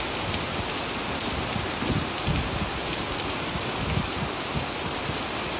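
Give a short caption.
Steady rain falling on wet pavement and puddles: a dense, even hiss of drops splashing, with a few soft low bumps here and there.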